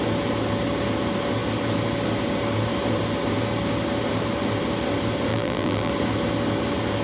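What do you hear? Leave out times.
Whirlpool AWS 71200 front-loading washing machine in its final spin, rated at 1200 rpm: a steady motor whine over a low drum hum.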